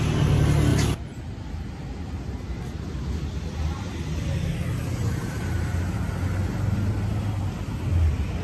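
Street traffic: cars and a motorcycle passing close by, a steady engine and tyre rumble that grows louder near the end.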